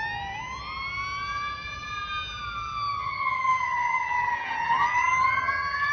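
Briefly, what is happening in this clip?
Ambulance siren wailing, its pitch sweeping slowly up and down and growing louder as the vehicle approaches.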